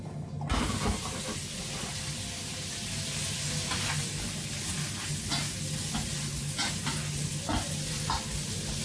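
Diced meat tipped into a hot frying pan about half a second in: a sudden knock, then steady sizzling. A spatula stirring it clicks and scrapes against the pan now and then.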